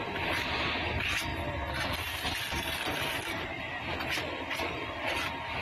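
A small spatula scraping and dabbing thick texture paint onto a rough concrete block wall, in faint, irregular short scrapes about once a second.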